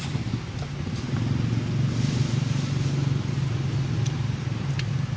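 Steady low rumble of a motor vehicle engine running nearby, growing louder about one and a half seconds in and easing off toward the end.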